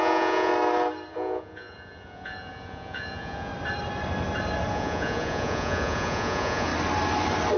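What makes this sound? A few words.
train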